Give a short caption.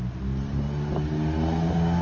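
A motor vehicle's engine on the street, revving up with a rising pitch.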